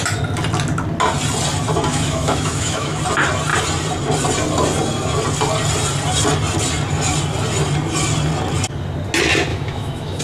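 A metal spoon stirs thickening mango custard in a stainless steel saucepan, scraping and clinking against the pan, with a few sharper clinks about three seconds in and again near the end. The stirring is kept up so the custard powder does not form lumps as it cooks.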